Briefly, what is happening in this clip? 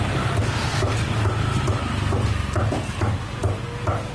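A large knife chopping a trevally fillet into pieces, each stroke knocking on a thick wooden chopping block.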